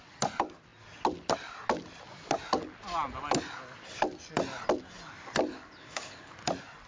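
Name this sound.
knocking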